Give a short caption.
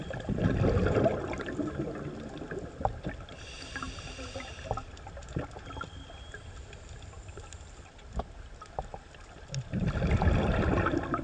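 A scuba diver breathing through a regulator, heard underwater.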